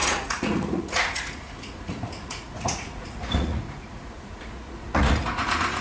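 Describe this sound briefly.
Someone moving about a room: scattered knocks, clicks and rustling.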